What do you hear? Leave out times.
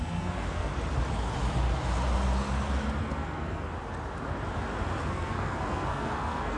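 Road traffic on a city street.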